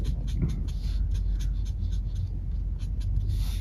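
Black marker drawing on sketchbook paper: a faint run of quick, short strokes, about three or four a second.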